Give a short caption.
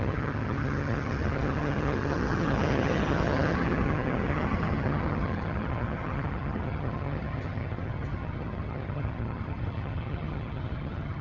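Road traffic going by.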